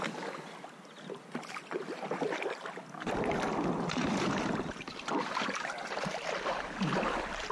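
Irregular splashing and sloshing of shallow water around a small inflatable dinghy as a person steps out and wades beside it.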